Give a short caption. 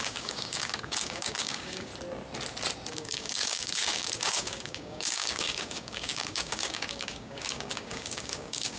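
Foil wrappers of trading-card packs crinkling and tearing open, in irregular bursts of crackle with short quiet gaps between.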